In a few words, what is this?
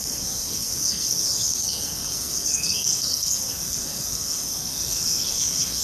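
insects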